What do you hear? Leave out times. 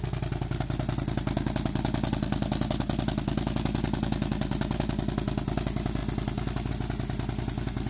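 Can-Am Outlander 800R ATV's V-twin engine through an HMF slip-on exhaust, loud and idling steadily.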